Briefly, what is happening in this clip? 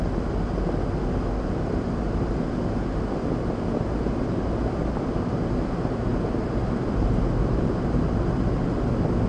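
Steady road and engine noise inside a moving car, with tyre noise on a wet road at about 35 mph.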